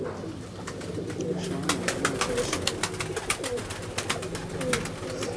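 Several pigeons cooing, low wavering coos overlapping one another, with many short sharp clicks through the middle seconds.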